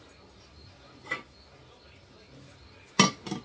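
Metal bundt cake pan handled under a dish towel on a wooden cutting board: a faint knock about one and a half seconds in, then a loud clatter of the pan near the end, over a low steady hum.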